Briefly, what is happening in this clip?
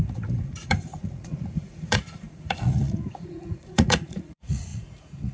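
Irregular clicks and knocks over low, uneven thudding.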